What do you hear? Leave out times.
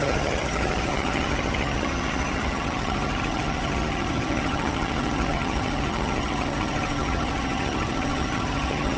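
A small John Deere tractor's diesel engine running steadily at idle.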